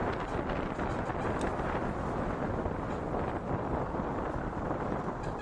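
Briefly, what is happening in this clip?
Motorcycle riding noise: wind rushing over the microphone together with the running engine.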